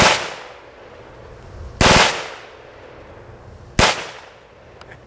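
Astra 902 machine pistol in .30 Mauser (7.63 mm) firing on full automatic in three short bursts about two seconds apart; the last burst is the shortest.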